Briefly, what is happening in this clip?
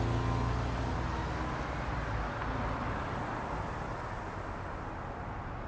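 Road traffic going by: steady noise of cars on the road.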